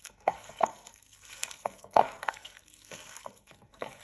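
Wet squelching of raw beef pieces being mixed and squeezed by hand with onion, spice paste and oil in a glass bowl, in irregular squishes, the loudest about two seconds in.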